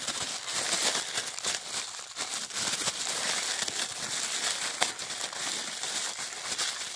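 Clear plastic packaging bags crinkling and rustling as they are handled, a continuous run of crackles with one sharp click a little after four and a half seconds in.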